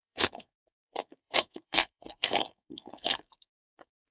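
Plastic wrapper of a 2021 Panini Absolute Football jumbo card pack being torn open and crumpled by hand. It makes a run of short, sharp crinkles and crackles that stop near the end.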